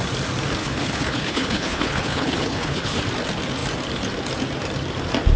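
Motorised Lego train rolling steadily along plastic Lego track, a steady rattling rumble of small plastic wheels and motor. Near the end a loud low sound cuts in abruptly.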